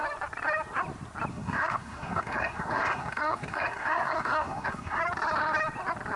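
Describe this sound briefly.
A flock of brent geese calling, many short honking calls overlapping without a break.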